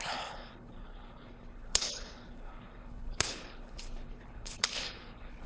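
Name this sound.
face slap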